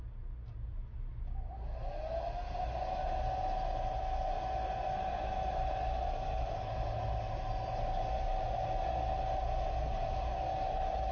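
Hair dryer switched on about two seconds in, its motor whine rising as it spins up and then holding steady with the rush of blowing air, heating a phone's glass back cover.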